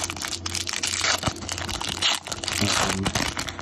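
Foil wrapper of a baseball card pack being torn open and crinkled by hand: a run of crackles and rips, the sharpest just over two seconds in.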